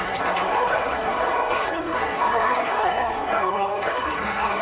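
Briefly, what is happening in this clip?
A ring of six old church bells (16 cwt, tenor in E) rung full-circle in change ringing, the bells striking one after another in a steady continuous rhythm, heard from the ringing chamber below. The tenor is badly oddstruck, its strokes falling unevenly.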